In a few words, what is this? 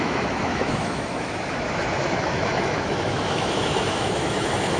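floodwater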